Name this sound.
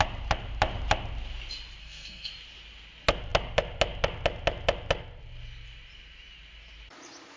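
knocking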